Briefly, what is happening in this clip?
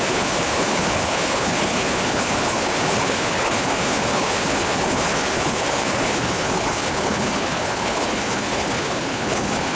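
Steady rain falling on a wet floor with puddles.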